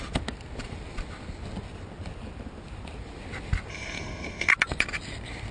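Light scraping and small clicks of a pry tool working under the floor carpet at a metal carpet clip, then a quick cluster of about four loud, sharp clicks a little under five seconds in as the clip is forced.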